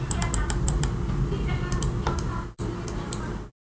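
A run of light, quick clicks from a computer keyboard and mouse over a low steady hum. The sound drops out briefly near the end.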